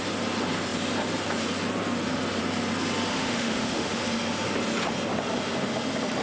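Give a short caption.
Volvo tracked excavator's diesel engine running steadily under work as the machine moves in the mud.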